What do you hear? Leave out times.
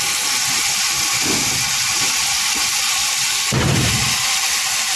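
Turkey pieces sizzling as they brown in hot fat in a cooking pot, with a few knocks of a utensil against the pot.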